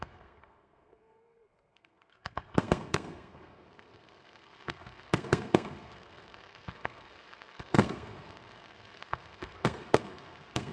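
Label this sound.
fireworks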